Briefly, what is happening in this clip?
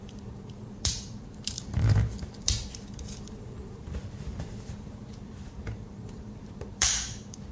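Victorinox Explorer Swiss Army knife tools being opened and snapped shut on their springs.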